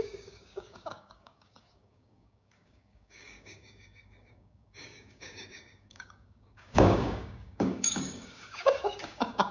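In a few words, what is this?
pool noodle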